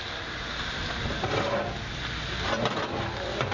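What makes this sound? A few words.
frying pan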